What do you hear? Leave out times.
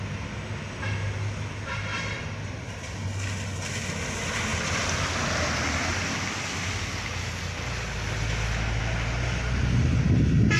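Diesel trucks running past.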